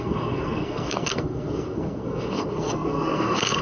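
Handling noise from binoculars with a rubber-strap bino clamp being turned in the hand: soft rubbing, with two quick clicks about a second in and a sharper click near the end.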